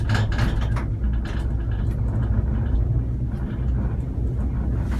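Steady low rumble of a gondola cable car running up its cable, heard from inside the cabin, with a brief hiss near the end.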